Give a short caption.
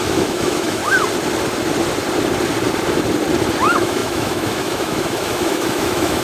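Surf breaking and washing up a flat sandy beach, a steady rush. Over it come three brief high shouts from children.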